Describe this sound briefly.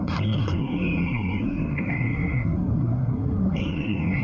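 A bird of prey gives three quavering, whistled trills, each sliding slightly downward; the first two are long and the third is short.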